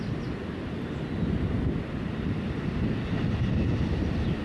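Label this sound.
diesel locomotive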